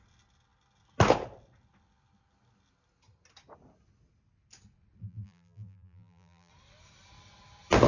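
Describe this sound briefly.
Eight sharp gunshots echoing in an indoor range, irregularly spaced.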